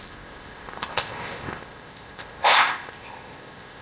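Masking tape being handled on a wall: a few faint taps and clicks, then one short rasp about two-thirds of the way in as a length of tape is pulled off the roll.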